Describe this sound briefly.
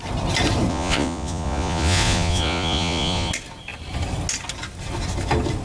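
Hands working on small wiring and tools close to the microphone.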